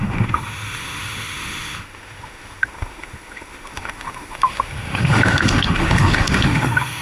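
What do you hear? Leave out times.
Scuba diver breathing through a regulator underwater.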